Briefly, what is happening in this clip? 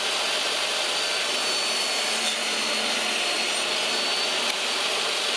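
Portable table saw running at full speed while a thin board is ripped with a push block.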